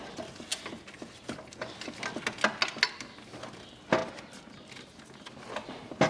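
Metal clinks and knocks of a ratchet and long 14 mm socket being fitted onto the alternator bracket bolts and knocking against engine-bay parts. There are three sharper knocks and a short run of quicker clicks around the middle.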